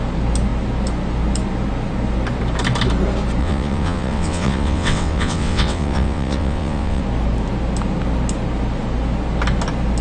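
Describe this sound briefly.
Scattered light clicks and taps of a computer mouse and keyboard, a few coming in small clusters, over a steady low hum.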